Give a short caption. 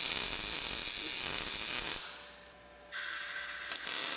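Blue Demon BLUEARC 140MSI MIG inverter welder on thin sheet steel.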